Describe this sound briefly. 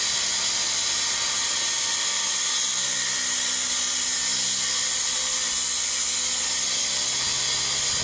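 Corded circular saw cutting a sheet of plywood, a loud steady whine.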